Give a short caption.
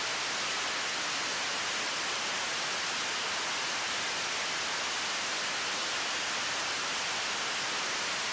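Korean launch vehicle (Nuri) third-stage 7-tonne-class kerosene and liquid-oxygen rocket engine firing steadily on a test stand, mid-burn in a long-duration hot-fire test: a constant, even rushing noise, hissy rather than deep, that holds the same level throughout.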